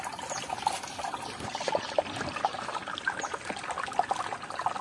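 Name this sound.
water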